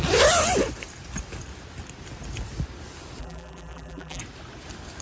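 Tent fabric and gear rustling and clicking close to the microphone, with a short sound that wavers in pitch about half a second in.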